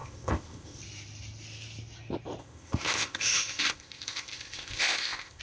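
Plastic packaging rustling and crinkling, with a few sharp clicks, as a plastic case of DOMS water colour pens is opened.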